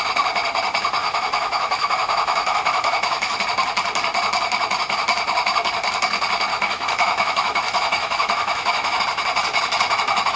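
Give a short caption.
Märklin 16051 compound twin-cylinder horizontal stationary steam engine running steadily on live steam: a fast, even mechanical chatter of the pistons and valve gear mixed with the hiss of exhausting steam.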